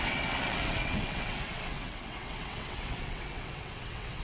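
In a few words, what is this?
truck engine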